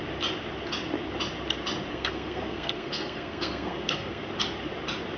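Close-up chewing of something hard and crunchy: crisp, sharp crunches about twice a second over a steady low room hum.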